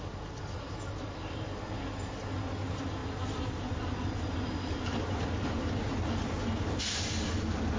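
GE diesel-electric locomotive (Thai GEA class) approaching on the adjacent track, its engine drone growing steadily louder as it draws near. A short hiss sounds about seven seconds in.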